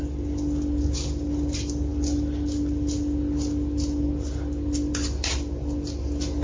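Oiled hands pressing and patting a sticky minced beef and lentil kebab mixture into patties: soft, irregular sticky clicks, with a sharper click about five and a half seconds in, over a steady low hum.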